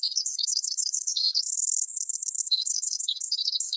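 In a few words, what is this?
wren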